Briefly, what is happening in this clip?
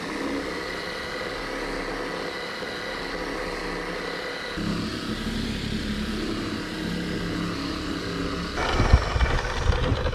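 Electric random orbital sander with 120-grit paper, running steadily with a motor whine for sanding primer.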